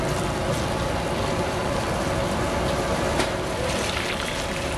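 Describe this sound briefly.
Hot oil sizzling steadily as vadas deep-fry, with a few sharp crackles.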